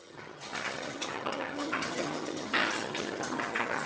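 Ambience of a large hall during a children's chess tournament: frequent small clicks and clacks of chess pieces and clocks over a low steady hubbub, fading in from near silence just after the start.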